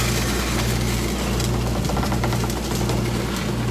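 Plastic spatula scraping lightly under a sticking pancake in a frying pan, over a steady low hum that pulses on and off about once a second.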